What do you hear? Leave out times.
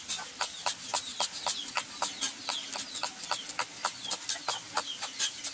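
Cleaver chopping spring onions on a round wooden chopping board.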